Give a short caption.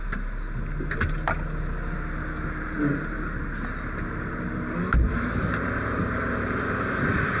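Steady engine and road-traffic noise around a fire rescue truck, broken by several sharp knocks and clunks.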